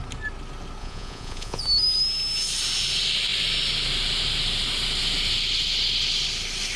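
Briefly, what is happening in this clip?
A car tyre rolling slowly over objects on asphalt with the engine running steadily, as plastic items crack and crunch under the tyre in several short bursts.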